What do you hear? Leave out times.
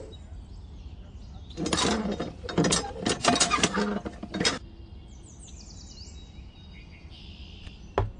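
Small plastic parts of a toy hand pump clicking and rattling as they are handled and fitted onto their base.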